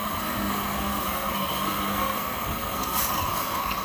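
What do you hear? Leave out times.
Diesel engine of an old Komatsu D31P crawler bulldozer running steadily at work.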